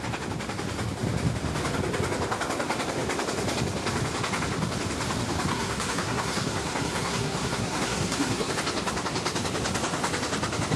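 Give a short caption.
Exhaust of a BR Standard Class 7 'Britannia' Pacific two-cylinder steam locomotive beating hard and fast as it climbs a steep bank with a nine-coach train, heard from an open coach window with the rush of wind and wheels.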